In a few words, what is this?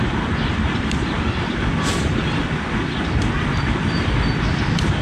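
animal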